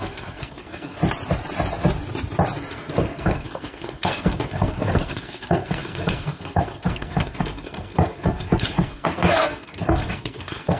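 Kitchen knife chopping chestnuts on a wooden chopping board: a quick, irregular run of knocks as the blade strikes the board.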